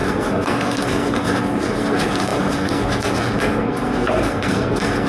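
Scattered light clicks and taps of hands handling bicycle cable housing and small parts during internal cable routing, with a sharper click about half a second in and a louder knock about four seconds in, over a faint steady hum.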